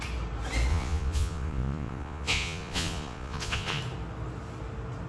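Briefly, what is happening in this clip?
Hands working on skin during a body massage: a few brief rubbing strokes and several sharp slaps or pats, over a steady low room hum.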